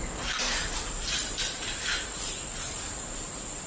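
A few short clicks and rustles of handling, the sharpest about half a second in, over a steady faint high-pitched tone.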